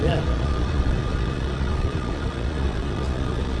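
Steady background noise of a large maintenance hangar: an even low rumble and hiss with a faint steady hum, as from ventilation and shop machinery.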